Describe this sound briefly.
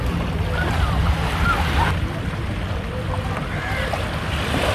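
Wind buffeting the microphone over small waves lapping in shallow water.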